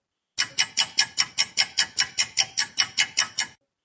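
Clock-like ticking, about five even, sharp ticks a second. It starts about half a second in and stops shortly before the end.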